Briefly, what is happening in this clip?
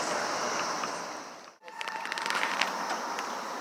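Chorus of Brood X periodical cicadas buzzing in the trees: a steady high-pitched drone.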